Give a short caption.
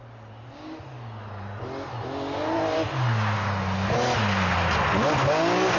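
Rally cars at full throttle passing one after another on a snowy special stage. The engines rev hard, their pitch climbing repeatedly as each car accelerates, with a few sudden breaks in the sound.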